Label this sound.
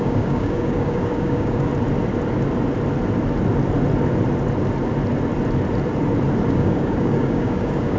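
car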